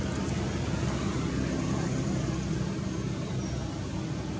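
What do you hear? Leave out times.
Steady road traffic noise with engine hum.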